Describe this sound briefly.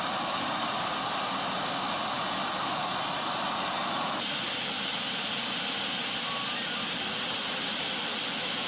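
Natural gas jetting from a ruptured yellow polyethylene gas line that an excavator struck: a loud, steady hiss.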